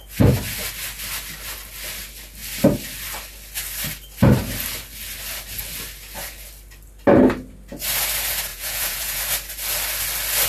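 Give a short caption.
Plastic bag crinkling and rubbing as dough is rolled out inside it with a glass bottle on a worktop.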